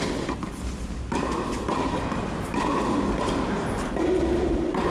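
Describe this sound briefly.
Tennis rally.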